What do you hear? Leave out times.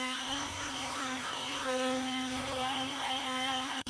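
Electric random-orbit sander running with a steady motor hum, its pad scrubbing over pallet wood.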